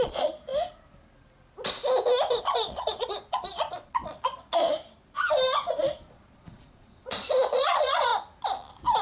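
A small child laughing in about five fits of giggles, with short pauses between.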